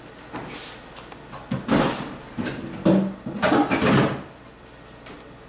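Kitchen handling clatter: a few short knocks and rustles between about one and a half and three and a half seconds in, like a cupboard or drawer being worked, over a faint steady hum.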